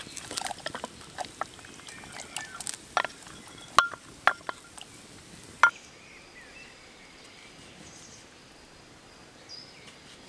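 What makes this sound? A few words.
wood fire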